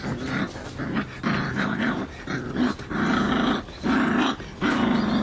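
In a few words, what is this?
puppy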